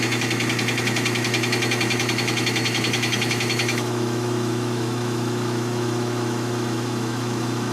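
Belt sander running a 1-inch, 30-micron diamond belt while a carbide tooth of a biscuit joiner blade is ground on it: a grinding hiss over the motor's steady hum, pulsing about seven times a second as the thick taped belt joint knocks past the tooth. The grinding stops about three and a half seconds in, leaving only the sander's motor and belt running.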